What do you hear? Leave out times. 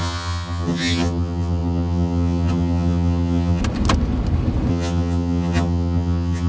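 Car running.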